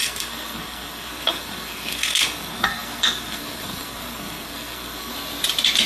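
A small knife clinking against a glass Pyrex measuring cup as cauliflower florets are cut off and dropped into it: scattered clusters of light clicks and taps at the start, around two to two and a half seconds in, and again near the end.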